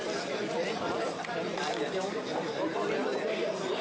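A room full of people talking at once: steady overlapping chatter with no single voice standing out.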